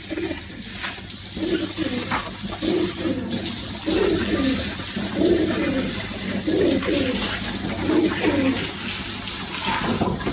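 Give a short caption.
Water from a hose pipe splashing onto a bicycle as its soap is rinsed off, a steady hiss.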